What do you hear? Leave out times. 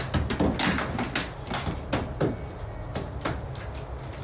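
Hand tool chipping and scraping stucco off a window header: irregular knocks and scrapes, some in quick runs, over a steady low hum.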